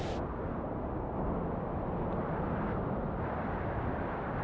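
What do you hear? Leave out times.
Whitewater of a steep waterfall pouring down a granite slab close by: a steady, loud rushing with no break.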